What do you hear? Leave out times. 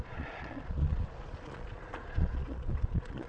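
Bicycle riding along a trail.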